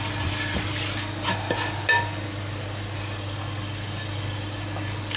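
Wooden spatula stirring and scraping garlic slices in hot oil in a frying pan, with a faint sizzle of the oil and a sharp tap about two seconds in, over a steady low hum.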